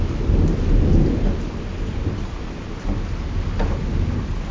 Storm, Malvern, UK
A real-time experience of a storm front that crossed England from the south, the right side of the sound image. The recorder was inside my garage with the metal door open in the horizontal position catching the rain drops. I can be heard in the first moments frantically sweeping out the flood water flowing down the drive from the road above. This is unashamedly a long recording providing the true experience of a long event.
The recorder and microphones were on a chair up under the door to avoid the gusty rain and protected inside a rucksack. The mics were in my home made faux fur wind shield. I used a MixPre 6 II with 2 sennheiser MKH 8020s.
England, United Kingdom, 5 September, ~16:00